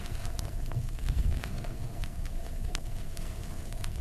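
Vinyl record surface noise with no programme: a low rumble with scattered faint clicks.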